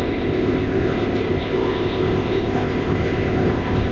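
Inside an R188 New York City subway car rolling along the track: a steady rumble of wheels on rail, with a faint steady propulsion whine above it.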